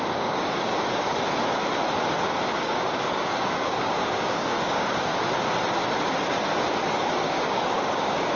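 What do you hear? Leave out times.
Ocean surf breaking on a beach.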